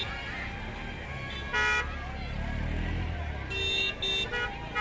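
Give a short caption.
Vehicle horns honking over a crowd's steady chatter.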